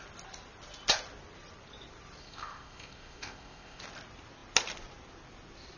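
Hands handling a smartphone box and picking at its plastic shrink-wrap: light crinkling and small scraping ticks, with two sharp clicks, the louder about a second in and another about four and a half seconds in.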